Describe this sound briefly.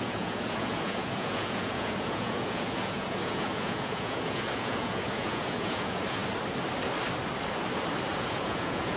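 Steady rush of water and wind from boats running through the waterway.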